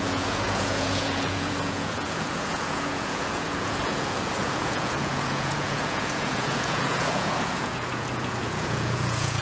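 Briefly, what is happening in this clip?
Road traffic: cars and vans passing close by one after another, a continuous rush of tyres and engines that swells as each vehicle goes past.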